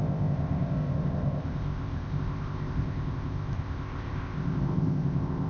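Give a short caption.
2022 BMW 230i's turbocharged four-cylinder engine and exhaust under way, with a steady low rumble and road noise. The engine note climbs in pitch under throttle a few times.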